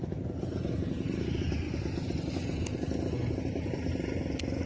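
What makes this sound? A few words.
motorcycle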